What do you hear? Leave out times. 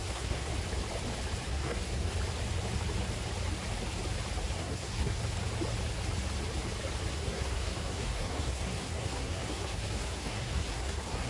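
Small waterfall spilling over stacked rock ledges into a pool: a steady rush of falling water with a deep rumble underneath.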